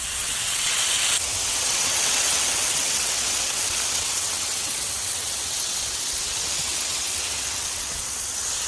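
Water squirted onto a hot Razor griddle top, flashing to steam with a loud, steady sizzling hiss that comes in suddenly just after the start. This is the water step of cleaning, loosening the baked-on grease and food residue.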